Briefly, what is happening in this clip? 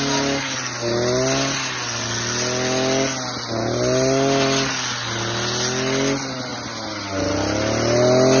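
Partner two-stroke brush cutter running at high revs and cutting tall grass and weeds.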